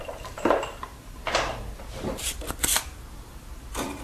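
Workbench handling noises: a few short clicks, scrapes and rustles as tools and a TV power-supply circuit board are picked up and moved, with the sharpest clicks near the middle and a last one near the end.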